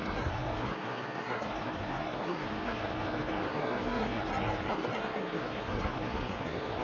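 Sea surf washing onto a sandy beach as a steady rushing noise, with gusts of wind buffeting the microphone now and then.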